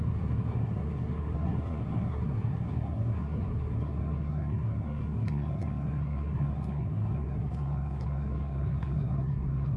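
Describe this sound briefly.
Semi truck's diesel engine heard from inside the cab while the truck drives on the highway.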